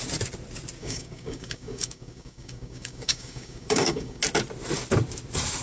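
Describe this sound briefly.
Car keys and key fob handled inside a minivan's cabin.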